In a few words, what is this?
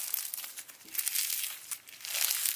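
slime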